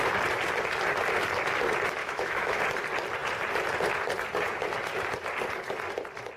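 Audience applauding, a dense patter of many hands clapping that fades out gradually toward the end.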